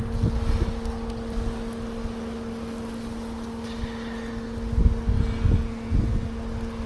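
Wind buffeting the microphone in gusts, over a steady low hum of honeybees from the opened hive.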